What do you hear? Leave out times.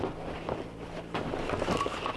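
A pleated window blind being handled and folded together by hand: rustling of the pleated fabric with scattered light clicks and taps at irregular times.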